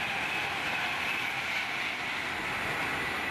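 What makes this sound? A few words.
train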